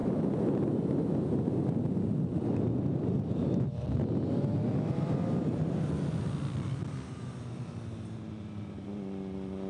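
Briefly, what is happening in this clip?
Onboard sound of a motorcycle engine lapping a racetrack under steady wind rush.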